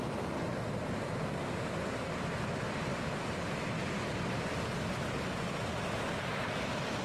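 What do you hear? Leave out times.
Ocean surf: a steady wash of breaking waves.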